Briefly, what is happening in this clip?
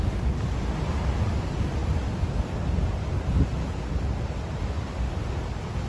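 Ocean surf washing onto a shore: a continuous noisy wash with a low rumble underneath.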